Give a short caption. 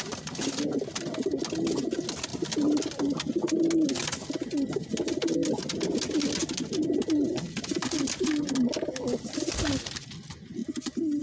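A loft full of fancy domestic pigeons cooing over one another, with scattered clicks and scratches.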